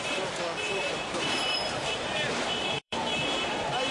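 Loud street noise of traffic mixed with crowd voices. Steady high tones sound twice, once early and again near the end. The sound drops out completely for a moment at an edit just after three seconds.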